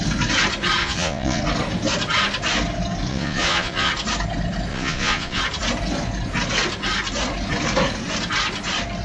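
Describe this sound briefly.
Juki pick-and-place machine running at full production speed.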